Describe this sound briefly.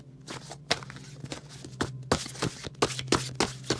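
A deck of tarot cards being shuffled by hand.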